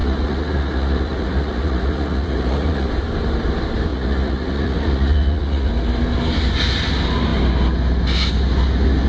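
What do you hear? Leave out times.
Freight train pulling slowly past: a steady low rumble from the diesel locomotives and rolling freight cars.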